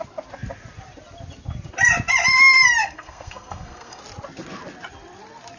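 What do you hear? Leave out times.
Chickens clucking in a pen.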